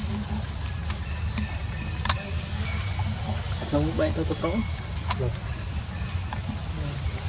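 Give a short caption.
Steady, high-pitched drone of insects, two continuous tones, under a low background rumble, with a few faint clicks and taps scattered through.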